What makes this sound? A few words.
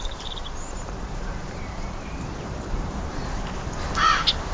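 crow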